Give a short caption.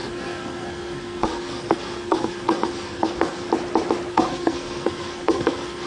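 A stylus clicking and tapping on a tablet screen during handwriting.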